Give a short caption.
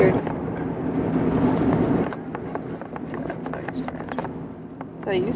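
Sounds inside a car: the car's steady low running hum under rustling as the camera is handled, with brief muffled voices.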